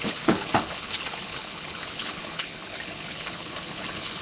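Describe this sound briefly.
Eggs frying in hot oil in a nonstick frying pan: a steady sizzling hiss with frequent sharp pops and crackles of spitting oil, as more eggs are cracked into the pan.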